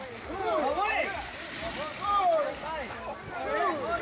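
Several people talking and calling out over one another, with a low steady rumble underneath.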